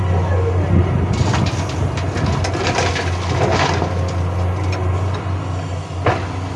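Excavator's diesel engine running with a steady low drone while a bucketful of soil and clods pours into a dump truck's steel bed, a rushing clatter for about three seconds. A couple of sharp knocks follow near the end.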